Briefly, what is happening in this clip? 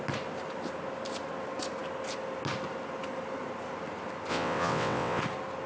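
Basketball bouncing on an outdoor asphalt court.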